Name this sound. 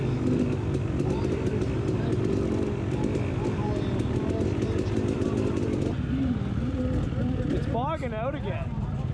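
dirt bike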